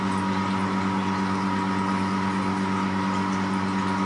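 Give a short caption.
A steady machine hum at an even level, with faint scattered ticks over it.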